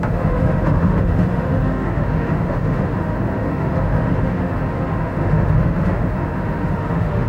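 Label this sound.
roller coaster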